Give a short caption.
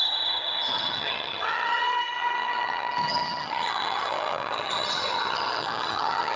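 A basketball bouncing on a gym floor during play, with players' and spectators' voices calling out and echoing in a large sports hall.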